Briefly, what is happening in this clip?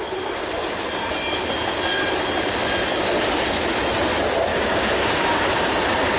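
Freight train of tank cars rolling past, a steady heavy rumble of wheels on rail with clickety-clack over the joints.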